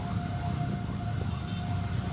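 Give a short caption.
A siren sounds through street traffic.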